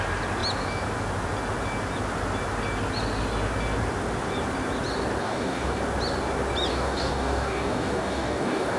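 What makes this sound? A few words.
outdoor ambience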